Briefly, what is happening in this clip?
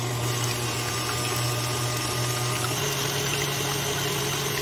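KitchenAid Classic stand mixer running with its wire whip, whipping eggs, vegetable oil and vanilla into a froth.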